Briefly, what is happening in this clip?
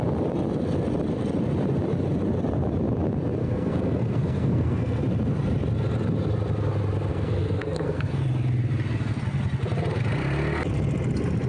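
Motorcycle engine running steadily while riding.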